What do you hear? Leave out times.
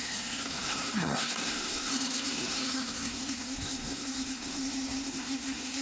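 A bee trapped under a clear plastic cup buzzing steadily.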